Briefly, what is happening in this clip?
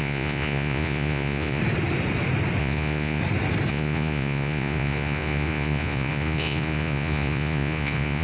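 Steady background traffic noise of a street.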